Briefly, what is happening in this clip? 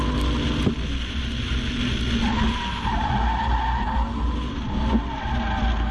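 BMW E36 Compact's 2.5-litre M52 straight-six running hard on the limiter side of the rev range while drifting, with tyres squealing steadily through the slides.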